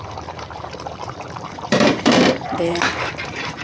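Chicken afritada in coconut-milk sauce simmering in a metal pan. About halfway through, a metal spoon goes into the pan with a loud scrape, followed by shorter scrapes as it stirs in the freshly added chopped red chilies.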